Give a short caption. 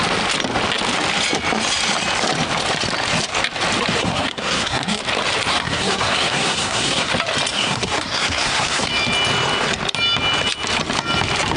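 Old asphalt shingles being torn off a plywood roof deck with roofing shovels: a continuous clatter of scraping and breaking shingles, dense with sharp knocks.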